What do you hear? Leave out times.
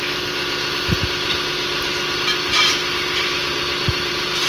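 Tow truck's engine idling steadily.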